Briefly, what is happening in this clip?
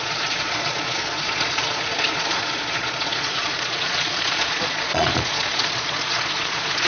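Chicken and vegetable stir fry sizzling steadily in a frying pan as freshly added red and green bell pepper pieces are stirred with a wooden spatula.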